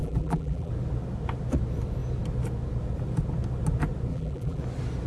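Scattered light plastic clicks as fingers tap and press the overhead console's map-light lenses and buttons, over a steady low hum of the car cabin.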